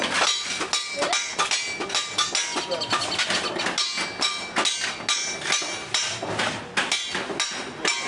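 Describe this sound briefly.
Sheet metal being worked.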